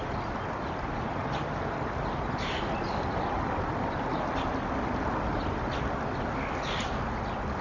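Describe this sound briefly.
Outdoor ambience at a bald eagle nest: a steady rushing hiss of wind or running water.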